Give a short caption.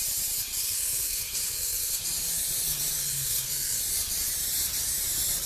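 Aerosol spray can hissing in long bursts.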